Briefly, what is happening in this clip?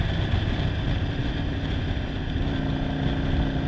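Yamaha Virago 750 V-twin engine pulling the bike along at road speed, with wind rushing over the microphone.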